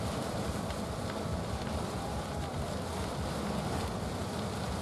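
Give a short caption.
Heavy thunderstorm rain on a vehicle, mixed with its road noise, heard from inside the cabin as a steady rushing.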